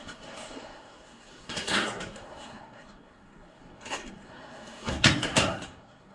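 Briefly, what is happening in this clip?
Formed sheet-steel repair panels being handled and shifted on the shop floor.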